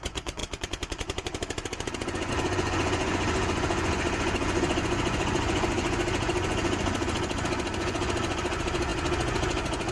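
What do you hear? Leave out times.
A small river boat's engine chugging.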